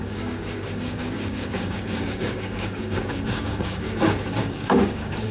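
A knife sawing back and forth through a crusty baguette on a wooden cutting board, with quick, even strokes. Near the end come a couple of sharper knocks.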